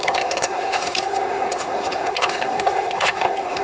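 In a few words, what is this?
plastic bag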